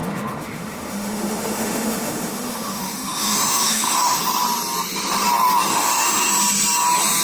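A hand-held die grinder with a small abrasive wheel comes in about three and a half seconds in, whining at high speed as it grinds rust off a steel cover. It gets louder near the end as the wheel bears on the metal.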